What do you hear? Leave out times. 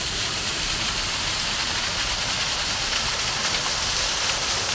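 Mountain waterfall rushing steadily over rocks, heard close.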